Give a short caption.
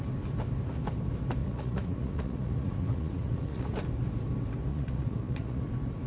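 Rain shower falling: a steady low noise of rain with scattered sharp ticks of drops pattering close by.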